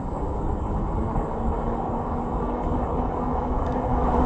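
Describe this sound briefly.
Riding noise from a fat-tire e-bike: a low rumble of tyres and wind on the microphone that grows louder as it picks up speed.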